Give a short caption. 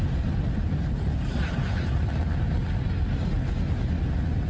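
Steady low rumbling drone presented as the sound of Neptune's moon Triton.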